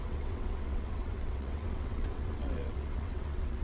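Steady low rumble of a stationary train standing at a platform with its doors open, its engine and equipment running, with faint voices in the background.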